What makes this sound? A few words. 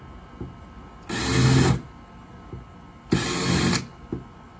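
power drill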